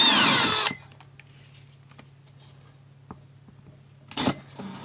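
Handheld drill with a 1 7/8-inch hole saw, spun up in short trigger bursts. A longer burst at the start and two shorter ones near the end, its whine rising and falling with each, with a quiet gap between.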